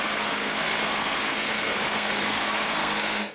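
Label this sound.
power tool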